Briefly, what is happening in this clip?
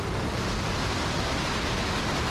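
Amnicon River waterfall running high: a steady rush of heavy, churning water pouring over the rock ledges.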